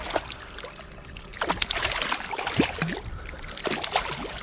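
Water splashing and gurgling at the side of a kayak, a hooked African pompano thrashing at the surface, in irregular short plops and splashes.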